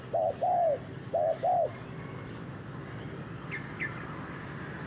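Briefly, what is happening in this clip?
Spotted dove cooing.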